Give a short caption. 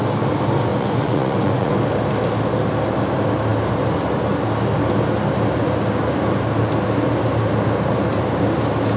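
Car driving at speed on a highway: steady, even tyre and engine noise.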